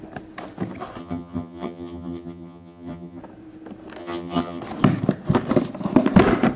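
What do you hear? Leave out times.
Hands handling and opening a cardboard toy box: light taps and scrapes of fingers on the card.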